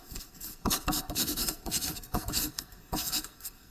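Writing sound: a pen scratching across paper in quick, irregular strokes.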